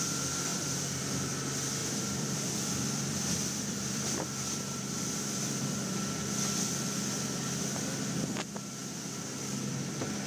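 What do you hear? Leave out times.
Motorboat under way at speed: a steady engine drone over the rush of water along the hull and wind.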